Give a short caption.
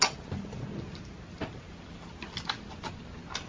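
Close-miked chewing and wet mouth sounds of a man eating fried milkfish (bangus) belly.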